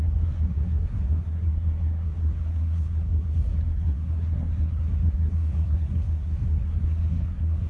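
Steady low drone of the Marine Rouge cruise boat's engine, heard on board while the boat is underway.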